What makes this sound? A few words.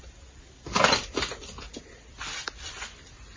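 food handling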